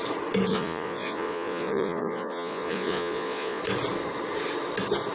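Spatula stirring and scraping semolina as it roasts in ghee in a nonstick kadai, with a few sharp clicks of the spatula against the pan over a steady hum.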